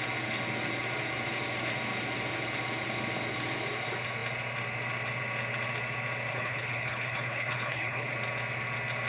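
Metal lathe running under CNC control, a boring bar cutting the bore of a 12L14 steel part: a steady motor and gear hum with a higher hiss that drops away about halfway through.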